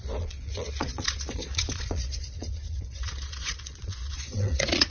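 Small spice shaker shaken over raw steaks on a paper plate: quick, scattered light ticks and rattles as seasoning is sprinkled, over a steady low hum.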